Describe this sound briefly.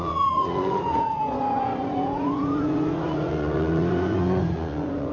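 A car engine revving hard while its tyres squeal in a smoky burnout, with long falling and rising screeches.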